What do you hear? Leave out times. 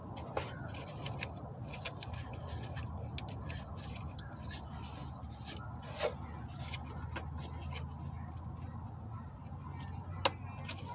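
Hand tools and metal parts being handled while working on a car engine: irregular clicks and light knocks.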